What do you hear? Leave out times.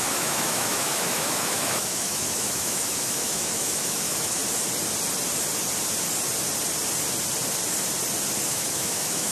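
Steady rush of fast-flowing river water, an even hiss with nothing else standing out.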